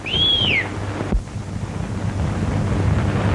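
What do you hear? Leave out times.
Hiss and steady low hum of an old 1930s optical film soundtrack, broken by a few sharp clicks.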